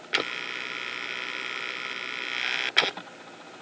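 A video camera's lens zoom motor running as the lens zooms out. It makes a steady whirring whine for about two and a half seconds, starting and stopping with a click.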